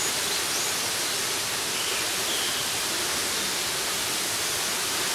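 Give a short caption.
A tall plunge waterfall rushing steadily: an even hiss of falling and splashing water, strongest in the high range.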